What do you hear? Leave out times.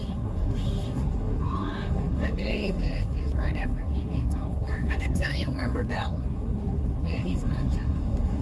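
A woman talking over the steady road and engine noise inside the cab of a moving pickup truck.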